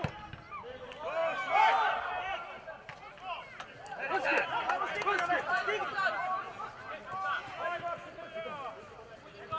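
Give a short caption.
Footballers and spectators shouting and calling out during play, several voices overlapping and coming and going throughout.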